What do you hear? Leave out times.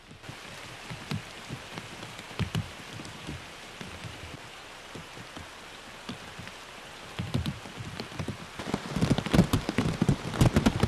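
Hailstones falling on spruce branches and the forest floor in a hail shower.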